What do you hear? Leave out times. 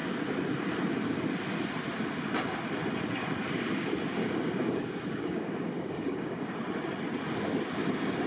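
Heavy snow-clearing machinery running steadily: a loud, continuous rumbling noise with no clear pitch.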